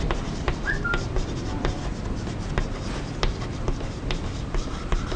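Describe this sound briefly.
Chalk writing on a blackboard: a string of light, quick taps and short scratches as the words are written.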